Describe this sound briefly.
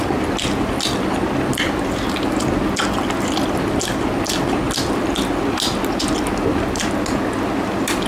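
Close-up eating sounds of chicken on the bone eaten by hand.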